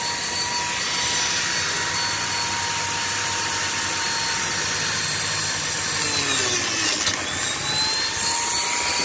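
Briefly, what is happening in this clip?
Electric slot-cutting machine for Lamello Clamex P connectors, cutting slots in a melamine-faced particleboard panel.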